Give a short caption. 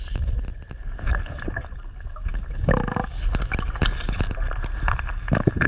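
Muffled underwater sound through a camera in a waterproof housing: a steady low rumble of moving water with many scattered clicks and crackles.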